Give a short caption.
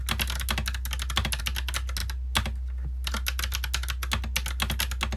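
Continuous fast typing on an Akko World Tour Tokyo mechanical keyboard fitted with Akko Orange switches: a dense, irregular run of key clacks.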